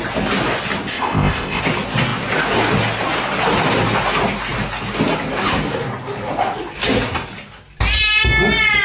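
Water splashing and sloshing in a plastic tub as a dog thrashes about in it. Near the end it cuts sharply to a cat giving one drawn-out, wavering meow.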